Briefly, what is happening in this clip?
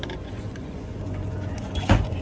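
Serving salad at a self-service salad bar: clicks and clacks of tongs, a plastic bowl and lids over a steady low hum.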